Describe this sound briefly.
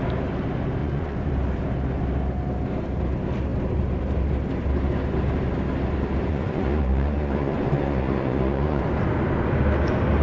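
Steady low drone of a double-decker coach bus on the move, heard inside the cabin: engine and road noise.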